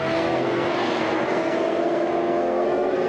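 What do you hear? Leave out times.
Several V8 touring race cars' engines at racing speed, their overlapping engine notes rising and falling as they accelerate, shift gear and pass by.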